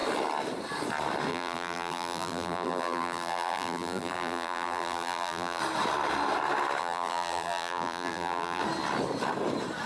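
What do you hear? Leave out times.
Align T-Rex 700 radio-control helicopter flying 3D aerobatics.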